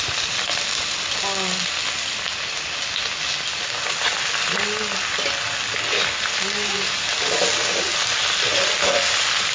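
Chopped banana shoot, chicken and potato sizzling in a hot wok, with a metal spatula stirring and scraping against the pan in scattered clicks.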